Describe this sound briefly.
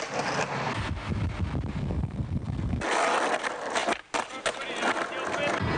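Skateboard wheels rolling on concrete, with sharp clacks of boards hitting the ground.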